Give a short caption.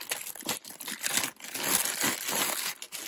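Thin clear plastic bag crinkling and crackling in irregular bursts as hands open it and pull out a USB cable.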